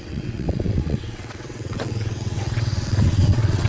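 A motor vehicle's engine running with a low rumble that grows steadily louder from about a second in.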